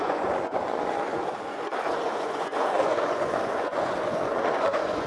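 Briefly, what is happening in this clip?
Skateboard wheels rolling steadily over rough asphalt road.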